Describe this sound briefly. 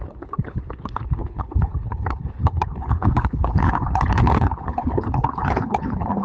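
Snowmelt-fed mountain creek rushing over rocks in a steady, even rush of water, with abrupt cuts between shots.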